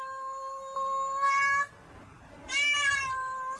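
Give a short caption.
Domestic cat meowing over and over.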